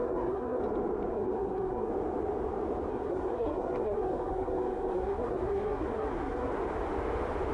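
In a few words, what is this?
jet engine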